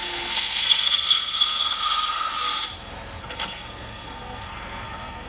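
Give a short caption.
Wood lathe spinning a wooden pen holder blank while a hand-held turning tool cuts it: a scraping, hissing cut with a wavering whine.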